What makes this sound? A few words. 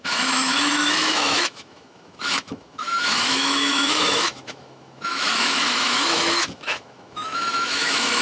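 drill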